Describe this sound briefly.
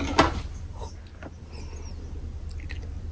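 A metal spoon scooping thick pesto into a small ceramic bowl.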